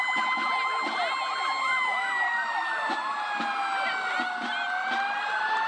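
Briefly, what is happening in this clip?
Several emergency-vehicle sirens wailing at once, loud. Their pitches sweep slowly up and down and overlap, with quicker warbling passages, and they start suddenly.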